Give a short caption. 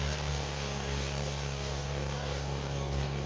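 Farmtrac 6055 tractor's diesel engine running loud and steady at high revs, under load as it drags a weighted harrow across sand.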